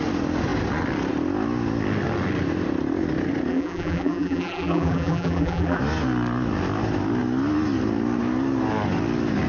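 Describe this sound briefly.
Several dirt bike engines revving hard during an arenacross race, their pitch rising and falling with the throttle, several at once.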